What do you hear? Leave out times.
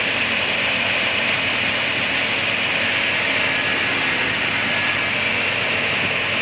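Toyota Sequoia's 4.7-litre V8 idling steadily, with a few light clicks.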